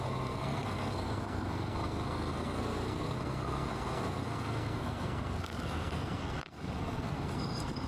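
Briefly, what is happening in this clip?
Motorcycle engine running under way through city traffic, its note rising and falling with the throttle over a steady rushing road noise.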